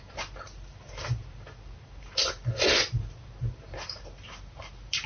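Close-miked mouth sounds of a person eating a tomato: soft chewing clicks and wet smacks, with a short sharp airy burst about two and a half seconds in that is the loudest sound.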